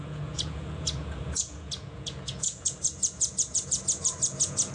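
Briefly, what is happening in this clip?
Velvet-fronted nuthatch calling.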